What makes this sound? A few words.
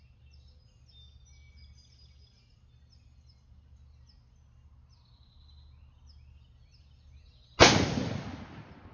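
rifle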